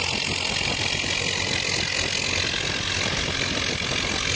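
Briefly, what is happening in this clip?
Massey Ferguson Smart 245 4WD tractor's diesel engine running steadily under load, pulling a rotavator through flooded paddy mud.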